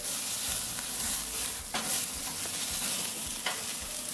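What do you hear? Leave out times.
Bone-in ribeye sizzling on a grill grate over a flaring wood fire, a steady hiss broken by a few sharp pops and crackles.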